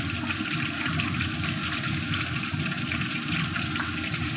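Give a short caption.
Marinated chicken pieces frying in a pan over a low flame: a steady sizzle with fine crackling throughout.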